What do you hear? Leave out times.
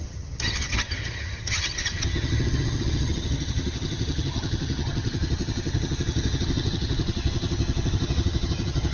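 Bajaj Pulsar 220F's 220cc single-cylinder fuel-injected engine heard at the exhaust.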